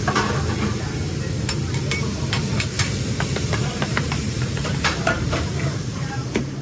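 Shaved steak, onions and peppers sizzling on a steel flat-top griddle, with repeated sharp clicks and scrapes of metal spatulas against the griddle, over a steady low hum.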